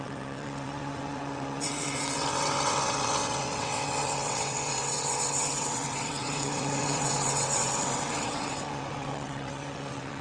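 Table saw fitted with a stacked dado blade running with a steady motor hum. About one and a half seconds in, a wooden board is pushed through the blade with the miter guide, and the dado stack cuts a groove, adding a loud, rough cutting noise for about seven seconds. After that the saw runs free again.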